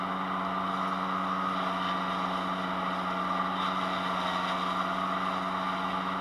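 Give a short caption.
PowerKing PK0915 wood chipper's gas engine running steadily at full speed, with a few brief crackles as branches pass through the chipper.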